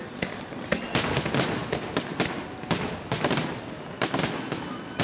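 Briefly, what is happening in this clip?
Aerial fireworks shells bursting in quick succession.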